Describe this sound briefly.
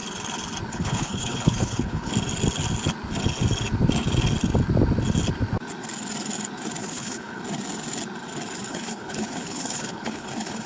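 Wood lathe running while a turning tool cuts into the spinning wood blank, a continuous scraping, shaving sound over the lathe's hum.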